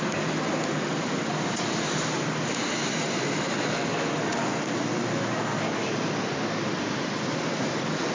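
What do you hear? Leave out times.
Steady low rumble of a large indoor arena.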